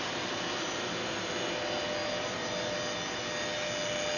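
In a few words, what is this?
radio static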